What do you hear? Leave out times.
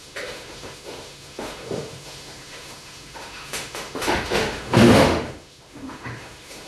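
Dishes, pots and cutlery knocking and clinking in a sink as they are washed by hand.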